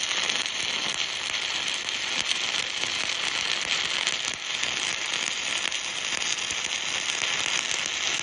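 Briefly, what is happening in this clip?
Stick welding arc of a 1/8-inch 7018 rod burning steadily on a vertical-up weld: a faint, even sizzle with no breaks.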